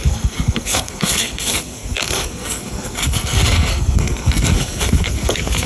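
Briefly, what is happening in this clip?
A small plastic digging tool scraping and chipping into a crumbly chalk block, with irregular scratching and occasional sharp clicks as pieces break off and fall onto a paper plate.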